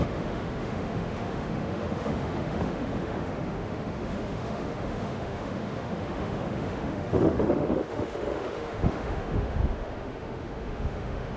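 Ocean surf breaking and washing, with gusty wind buffeting the microphone in irregular low gusts, one stronger gust a little past the middle.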